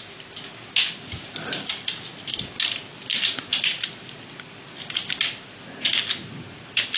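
Computer keyboard typing, faint, in short irregular bursts of key clicks with pauses between.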